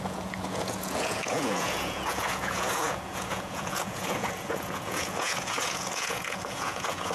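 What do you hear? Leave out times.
Snake gaiters being pulled on and fastened over boots and trousers: irregular rustling of stiff fabric with clicks and rasping rips of the fasteners.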